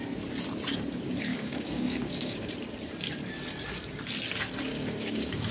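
Water running from a garden hose and splashing steadily as a motorcycle is rinsed.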